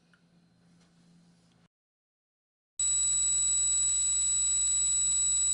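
Electrodynamic shaker driving a metal cantilever beam at 7.85 kHz: a loud, steady, high-pitched tone that starts abruptly about two and a half seconds in, the beam ringing at a resonance, its 15th natural frequency. Before it there is a faint hum with a weak 4.1 kHz tone, then a second of silence.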